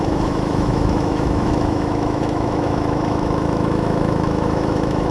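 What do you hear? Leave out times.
Harbor Freight 6.5 hp clone single-cylinder engine on a mini trike with a torque converter.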